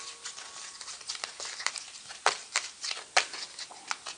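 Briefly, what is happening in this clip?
A deck of tarot cards being shuffled by hand: quiet, irregular clicks and slaps of card on card.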